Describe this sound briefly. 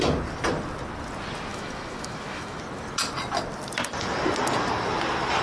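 Irregular knocks and clatters of cookware and utensils being handled.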